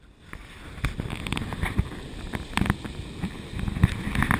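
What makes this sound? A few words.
spillway water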